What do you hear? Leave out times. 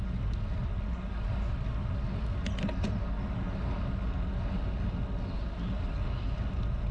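Steady rush of wind buffeting a bike-mounted camera's microphone, with tyre noise from a road bicycle riding at about 12 to 17 mph.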